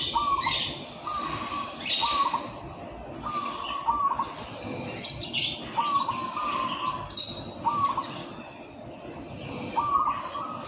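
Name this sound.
zebra dove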